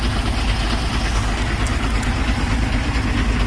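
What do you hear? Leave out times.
Mercedes-Benz 1524 truck's diesel engine idling steadily with a low, even hum.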